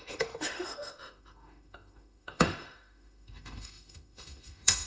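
Kidney beans being mashed by hand in a bowl: soft crunching and squishing, with one sharp knock of the utensil about halfway through and a few sharp clicks near the end.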